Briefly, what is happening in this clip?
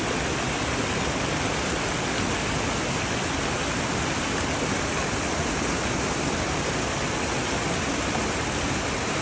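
Stream water pouring over a low ledge of logs and stones in a small cascade, a steady rushing splash.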